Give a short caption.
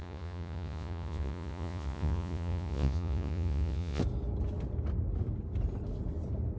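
Car road noise heard from inside the cabin while driving in city traffic: a low engine and tyre rumble.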